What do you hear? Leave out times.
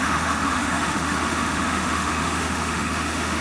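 Deutz D4006 tractor's air-cooled three-cylinder diesel running steadily, driving a hammer-flail mulcher.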